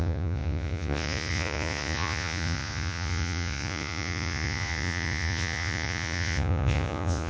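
Cordless electric hair clipper buzzing as it trims a child's hair at the nape. It starts about a second in and cuts off sharply about a second before the end, followed by a few light clicks.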